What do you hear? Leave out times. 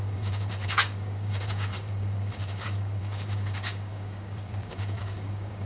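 Small knife chopping shredded kunafa (kataifi) dough on a plastic cutting board: short, irregular scratchy cuts and taps on the board, over a steady low hum.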